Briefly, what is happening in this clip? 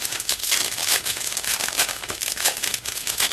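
Foil trading-card pack wrappers being crinkled and torn open by hand in repeated bouts.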